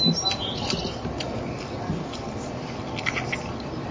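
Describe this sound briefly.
Close chewing and small mouth clicks from someone eating fried pork ribs by hand.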